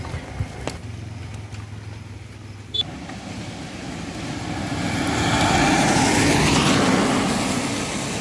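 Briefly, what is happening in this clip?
A road vehicle passes by on a wet road.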